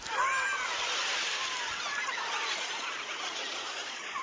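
Crowd screaming and cheering, pitched up high and fast by a chipmunk effect, starting abruptly with a yell and going on as a dense wash of shrieks that eases off near the end.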